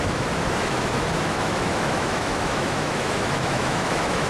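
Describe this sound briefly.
Steady rushing of wind and the ship's churning wake water at sea.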